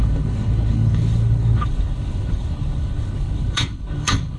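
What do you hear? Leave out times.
Hammer tapping on a socket extension rod pushed up against the rusted steering intermediate shaft of a 1991 Ford Mustang, driving it out of the steering rack.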